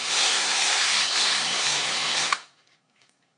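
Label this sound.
power drill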